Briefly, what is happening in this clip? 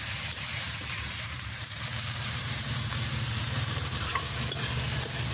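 Chopped red amaranth greens sizzling as they are stir-fried in a metal wok, a metal spatula scraping and tossing them, with a steady hiss and a few light clicks of the spatula against the pan.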